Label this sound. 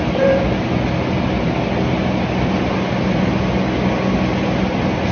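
machine hum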